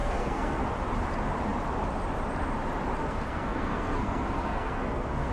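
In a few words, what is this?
car horn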